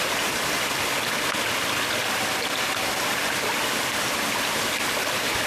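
Small river flowing: a steady, soft rush of water, with one sharp tick a little under one and a half seconds in.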